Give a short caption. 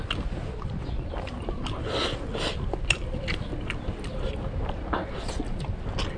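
A person chewing and biting through a curry-and-rice meal, with many scattered sharp clicks and smacks at irregular intervals.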